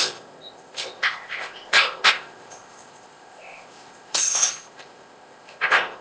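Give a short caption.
Irregular metallic clanks and clatters of tools and steel panels being handled against a car's bare steel body shell.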